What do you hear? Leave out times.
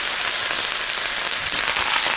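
Breakfast sausage sizzling in a very hot skillet.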